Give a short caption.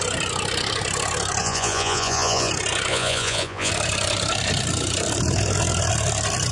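Powertrac 434 DS tractor's diesel engine running under load as it hauls a trolley heaped with mud out of a soft field.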